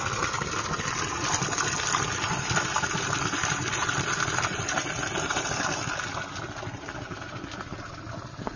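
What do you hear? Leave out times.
Water running steadily out of a plastic pipe into a pool.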